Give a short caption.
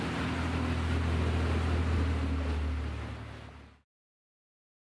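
Shannon-class all-weather lifeboat running at speed.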